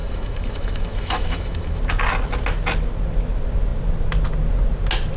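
Scattered light clicks and small metallic taps of a screwdriver and screws against a MacBook Pro's aluminium bottom case as the back-panel screws are removed; the sharpest click comes near the end.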